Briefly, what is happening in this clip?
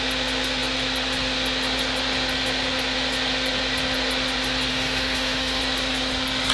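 Hakko FA-400 fume extractor's fan running at full speed.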